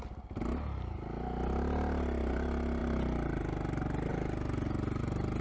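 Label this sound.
motorcycle engine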